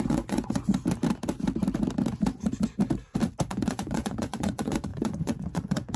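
Fast, aggressive ASMR tapping and scratching close to the microphone: a dense, rapid run of taps, several a second.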